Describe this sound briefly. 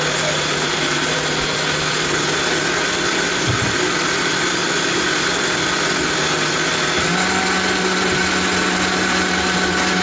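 Countertop blender motor running under the load of a thick raw-potato batter.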